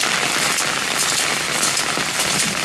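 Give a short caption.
Steady rain falling on wet ground and puddles, a continuous hiss with many small drop ticks.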